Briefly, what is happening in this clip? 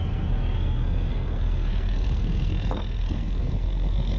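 Steady low rumble of an idling car engine.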